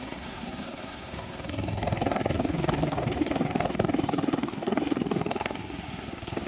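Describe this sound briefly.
MV-22 Osprey tiltrotor running on the ground, its twin turboshaft engines giving a steady high-pitched whine over the turning proprotors.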